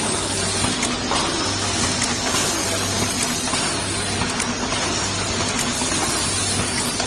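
Automatic band-aid cartoning machine running steadily: a dense mechanical clatter over a low hum that comes and goes at a regular pace.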